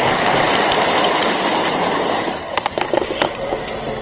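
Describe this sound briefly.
Car crash heard from inside the car as it rolls over.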